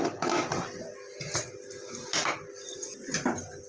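Aluminium pressure cooker lid being closed and locked, with about half a dozen sharp metal clicks and knocks as the lid and handles come together.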